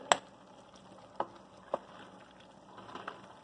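A few light clicks and knocks of a spoon on a bowl and an aluminium cooking pot as margarine is scooped into a pot of noodles and vegetables, then faint stirring of the food near the end.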